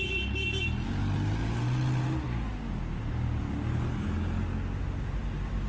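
Road traffic: a vehicle horn sounds briefly at the start over a steady low rumble of motor vehicles, which swells about one and a half seconds in.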